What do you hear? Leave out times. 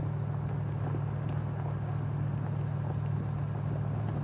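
Ford Expedition driving on a gravel road: a steady low engine drone over the rumble of tyres on gravel.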